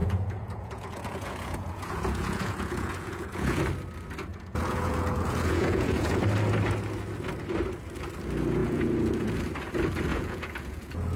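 Diesel engine of a New Holland compact track loader running under load while its forestry mulcher head grinds up cedar trees and brush. The grinding surges and eases irregularly, with a sudden jump in level about four and a half seconds in.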